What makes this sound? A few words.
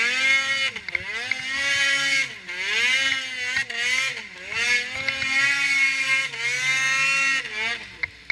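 snowmobile engine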